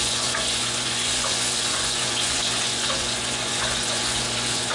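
Sliced ginger sizzling steadily in hot oil in a deep granite-coated wok over high heat, frying to brown and release its aroma. A spatula stirs it, with light taps and scrapes against the pan now and then.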